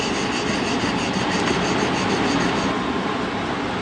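A steel seal-carving knife scratching into a soft stone seal in rapid, regular strokes, about six a second, which stop about three seconds in.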